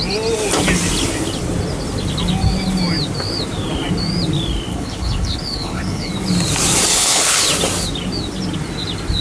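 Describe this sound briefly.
Small birds chirping over and over across open farmland, with a low wind rumble on the microphone.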